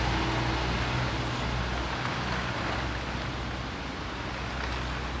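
Low steady hum of a vehicle engine, slowly fading, over a faint outdoor background hiss.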